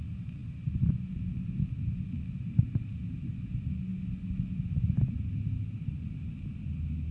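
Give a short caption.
Muffled low rumble with scattered small clicks and knocks, picked up by a camera held underwater: water movement and handling noise against the submerged housing.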